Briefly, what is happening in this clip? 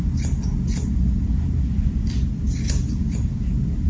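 Grooming scissors snipping the fur on a Shih Tzu's front leg in quick, irregular cuts.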